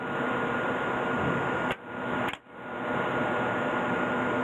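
Steady mechanical hum of a running industrial machine, with a thin high tone through it. About two seconds in it drops out briefly twice, each time with a sharp click.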